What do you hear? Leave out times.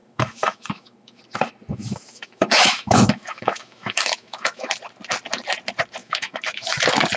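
Cardboard trading-card box being opened and its paper packing handled: irregular tearing, scraping and crinkling, with a few sharp clicks.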